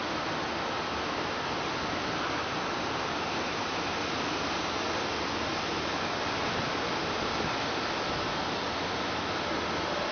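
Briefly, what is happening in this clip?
Steady, even rushing noise on an open ship balcony, with a faint constant high-pitched tone running through it.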